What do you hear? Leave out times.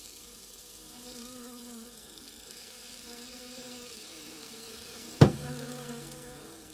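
Insect-like buzzing that wavers up and down in pitch, as of a fly.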